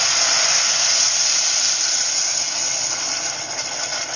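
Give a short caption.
Water sizzling and hissing in a pot of hot oil and spiced squash cubes just after it has been poured in, slowly dying down.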